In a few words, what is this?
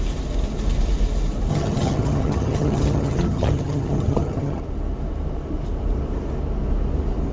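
car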